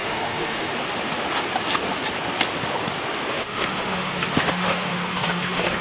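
Water of a small jungle stream running, a steady rush, with scattered sharp clicks and knocks from about one and a half seconds in.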